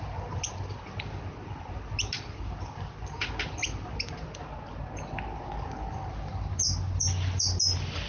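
Caged songbirds chirping: short, sharp, high calls scattered through, with a quicker run of louder chirps near the end.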